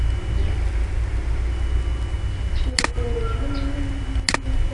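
Computer mouse clicking three times, sharp single clicks about three seconds apart and then a second and a half apart, over a steady low hum.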